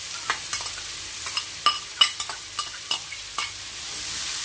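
Chopped red onions frying in hot sunflower oil in a stainless steel pan: a steady sizzling hiss, broken by a string of sharp clicks and taps as a utensil stirs them.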